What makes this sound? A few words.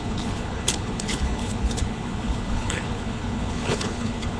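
trading cards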